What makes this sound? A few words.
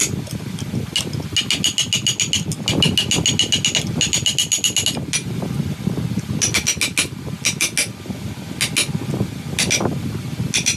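mallet and chisel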